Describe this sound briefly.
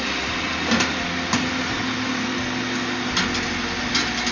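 Steady whir of an electric oven's fan running with the door open. Several light clinks and knocks come as the glass baking dish is drawn out along the wire oven rack.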